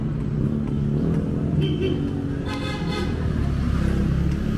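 A motor vehicle's engine running close by, with a brief horn toot about three seconds in.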